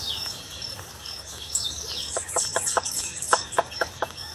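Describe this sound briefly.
Woodpecker pecking at wood.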